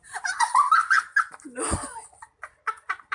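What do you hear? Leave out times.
A small child laughing, giggling and babbling in a high voice.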